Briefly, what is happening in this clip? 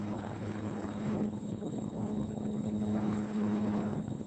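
RC model airplane's motor and propeller running steadily at cruise, heard from a camera mounted on the plane.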